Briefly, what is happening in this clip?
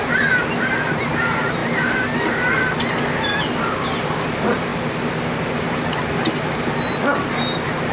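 Young Kerry Blue Terrier puppies, about 20 days old, whining and yelping.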